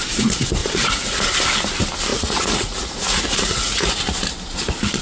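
Handling of a cotton canvas drawstring pouch as it is turned over and opened: soft fabric rustling with scattered light taps and clicks.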